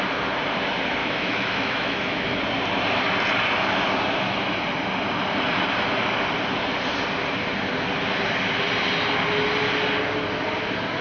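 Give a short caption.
Airbus A380's four Rolls-Royce Trent 900 turbofans running at taxi power.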